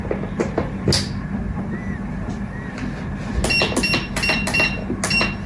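Steel extraction tweezers clicking: a lone tick about half a second in, then a quick run of about six small metallic clicks with a faint ring a little past halfway, over a low steady hum.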